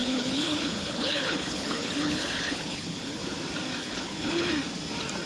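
Traxxas TRX-4 Defender RC crawler's electric motor and drivetrain whining, the pitch rising and falling again about once a second as the throttle is blipped while crawling.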